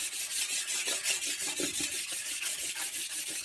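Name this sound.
chalk pastel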